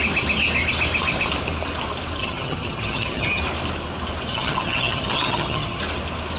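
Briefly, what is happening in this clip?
Water trickling steadily from the spouts of a tiered metal cascade fountain, with songbirds singing behind it.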